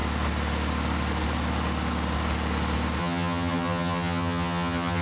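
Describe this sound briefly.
Air-cooled VW 36 hp flat-four engine idling.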